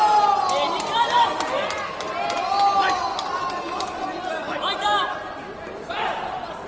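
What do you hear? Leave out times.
Overlapping voices of coaches and spectators calling out in a large sports hall.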